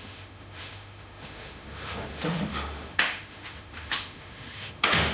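A few short knocks and scrapes over a low hum, the loudest and longest near the end.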